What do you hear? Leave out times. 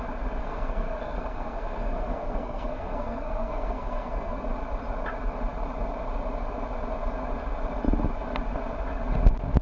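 Steady background rumble.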